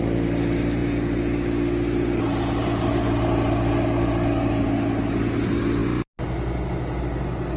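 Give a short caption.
Massey Ferguson 385 tractor's four-cylinder diesel engine running steadily under load, driving a belt-driven wheat thresher whose drum and fan add a whirring drone.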